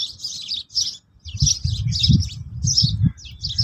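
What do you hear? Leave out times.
A flock of small birds chirping continuously in quick, short, high-pitched notes, with intermittent low rumbling underneath.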